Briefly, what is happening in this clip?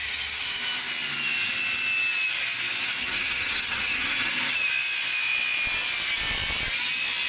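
Handheld electric circular saw starting up and cutting a long straight line through a plywood sheet. It starts abruptly and runs steadily, with a high whine that wavers in pitch as the blade bites into the wood.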